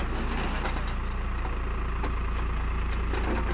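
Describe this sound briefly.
Eicher 551 tractor's diesel engine running steadily while its front loader works.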